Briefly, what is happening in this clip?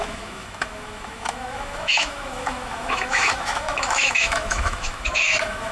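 Scattered clicks and short scratchy rubs from a plastic toy train being turned over and handled, its plastic wheels and rods knocking and scraping.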